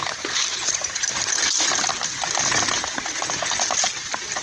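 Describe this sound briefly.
Irregular rustling and crackling as a person on foot pushes a bicycle through tall dry grass and weeds.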